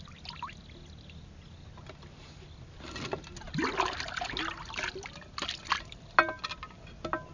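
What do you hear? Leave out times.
Water poured from a small pan over a skewer of small fish, trickling and splashing onto a wooden board, to rinse the fish.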